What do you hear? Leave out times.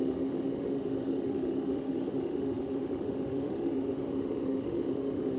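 Electric vacuum cleaner running steadily: an even rush of air over a constant motor hum, with no change in speed.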